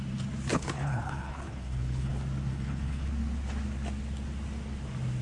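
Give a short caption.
An engine idling steadily, a low even hum.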